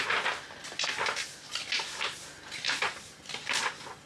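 Sheets of a large pad of designer craft paper being leafed through by hand, making a quick series of paper swishes and rustles, roughly two a second.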